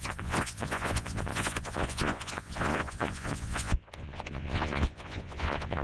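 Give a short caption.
Typhoon wind buffeting the microphone in heavy gusts, rising and falling, over heavy rain pelting down on a wet street.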